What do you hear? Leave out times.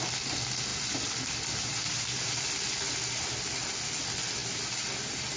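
Chopped onion, capsicum, garlic and chilli sizzling in hot oil in a kadai while being stirred, with a steady hiss. The stirring spoon clicks against the pan a few times.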